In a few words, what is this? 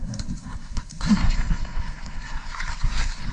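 water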